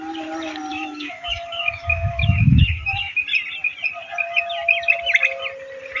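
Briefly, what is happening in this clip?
Many small birds chirping and twittering in quick, overlapping calls.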